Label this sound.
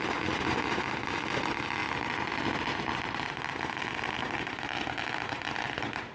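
firecracker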